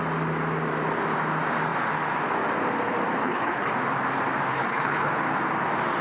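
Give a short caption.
Steady freeway traffic noise, an unbroken rush of tyres and engines.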